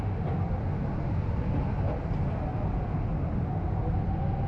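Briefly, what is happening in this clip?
Go-kart engine running with a continuous low rumble, its pitch holding fairly steady with only slight rises and falls.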